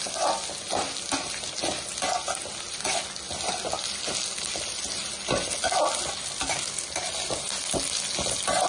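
Chana dal, urad dal, spices and curry leaves frying in a little oil in a metal kadai, sizzling steadily, while a steel ladle stirs them with frequent short scrapes and taps against the pan. They are being roasted until brown and fragrant.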